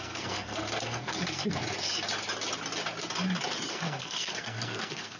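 A cat purring steadily close up while being stroked, with the rustle of a hand on its fur.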